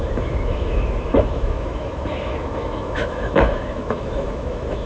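A boy's trainers landing on a block-paved driveway during repeated jumps: a sharp thud a little over a second in and a louder one about two seconds later.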